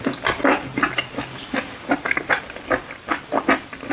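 Someone chewing crunchy deep-fried battered chicken gizzards: a run of irregular crisp crunches, louder in the first second and softer after.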